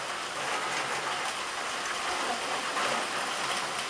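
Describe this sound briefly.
Steady heavy rain falling on leaves and plants: an even hiss of rain with a fine patter of drops.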